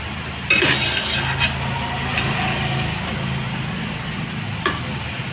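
A metal spoon stirring and turning cooked biryani rice in a pot, with soft scraping throughout. It strikes the pot with a couple of sharp clanks about half a second in and once more near the end.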